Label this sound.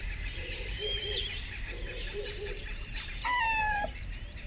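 cat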